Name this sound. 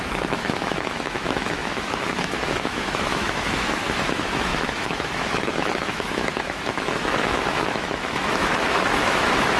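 rain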